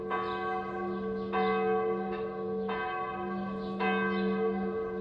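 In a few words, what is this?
bell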